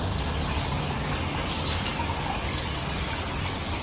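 Steady splashing of a garden pond's fountain, picked up by a smartphone's built-in microphones.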